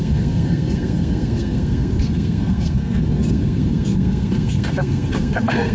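Outdoor park ambience: a steady low rumble, with faint, short high chirps repeating about every half second.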